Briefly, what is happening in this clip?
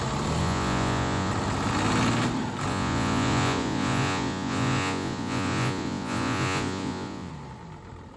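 Diesel engine of a 1987 Mitsubishi Fuso truck, just started, revved up and down several times.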